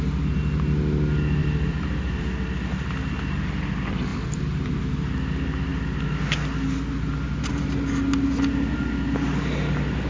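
Grimme Varitron 470 Terra Trac self-propelled potato harvester working: a steady low engine drone with machinery hum, and a few sharp clicks and rattles from the harvesting gear.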